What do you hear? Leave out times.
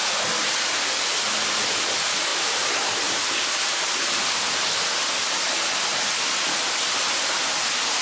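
Steady, even rush of falling water from an underground waterfall inside a limestone cave.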